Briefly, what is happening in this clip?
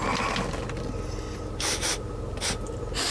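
A person sniffing at an open bag of cheese and caramel popcorn: short sharp sniffs, several in quick pairs, over a low steady hum.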